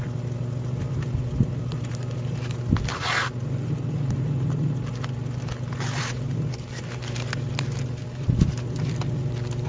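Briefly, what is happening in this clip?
Woven polypropylene rice sack being handled at its stitched hem.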